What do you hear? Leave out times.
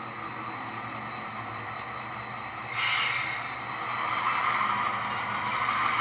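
Diesel sounds from the sound decoders of a consist of three HO scale GP40-2 model locomotives.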